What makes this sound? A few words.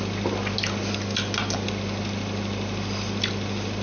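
drinking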